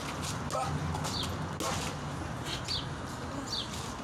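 Boxing gloves striking focus mitts: two sharp smacks about two seconds apart, one at the start and one just under two seconds in, with a lighter hit between.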